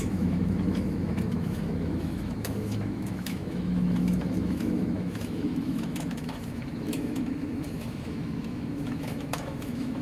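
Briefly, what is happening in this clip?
Manual wheelchair rolling slowly over brick pavers: a low, uneven rumble that swells and fades.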